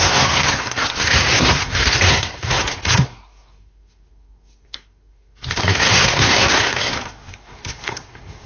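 Shopping bags rustling and crinkling as groceries are unpacked: a dense crackle for nearly four seconds, a pause, then a second spell of about a second and a half that tails off into a few small clicks.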